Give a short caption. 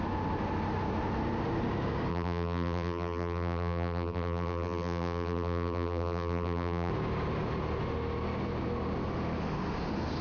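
Go-kart running at racing speed, heard from on board: a loud, steady motor note whose pitch drifts up and down with speed through the lap.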